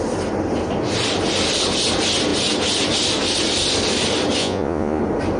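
Quick scratchy rubbing strokes on a writing surface, about three a second, starting about a second in and stopping near the end.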